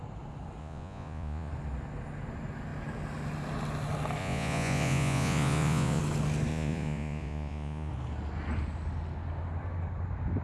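A vehicle passing on the road: engine hum and tyre hiss swell to a peak about halfway through, then fade, the hum dropping in pitch as it goes by.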